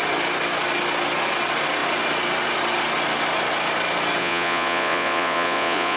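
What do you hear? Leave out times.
Simplicity Legacy garden tractor's engine running steadily as the tractor is driven across grass, at an even level throughout.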